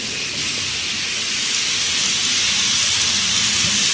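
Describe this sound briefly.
N gauge model train running on track: a steady hissing rattle of small wheels on the rails and the model's motor, with a few clicks over the track joints and points.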